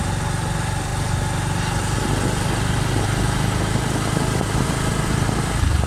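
Motorcycle engine running steadily while riding along a road, with a constant rush of wind and road noise over the microphone.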